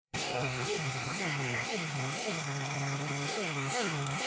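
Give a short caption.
Nitro (glow-fuel) RC engine, a modded BG Engines Fusion X3 EX with a tuned pipe, running on the bench during break-in. It holds a fairly steady speed with a few dips.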